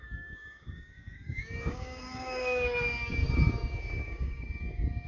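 E-flite UMX Timber X's small electric motor and propeller whining in flight overhead, rising in pitch and getting louder about one and a half seconds in. A gusty low rumble of wind on the microphone sits underneath.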